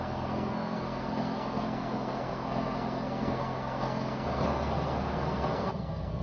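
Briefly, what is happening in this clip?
Scattered clicks of switches in the cockpit of a Piper PA-28.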